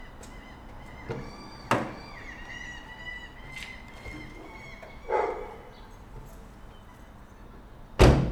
Soundscapes > Urban
AMBTown Traffic, seagulls, and street ambience heard from inside an open garage, Karlskrona, Sweden
Recorded 11:07 16/04/25 Inside a garage with its door open. The garage is in town and is facing a street. In the beginning a van drives away and later another van parks in the same spot. A few pedestrians and cars pass the street too. There’s also some noisy seagulls and a sparrows nearby. Zoom H5 recorder, track length cut otherwise unedited.